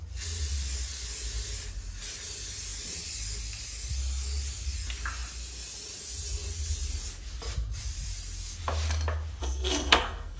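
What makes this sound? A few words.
spray can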